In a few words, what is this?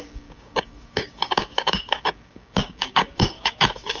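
packaging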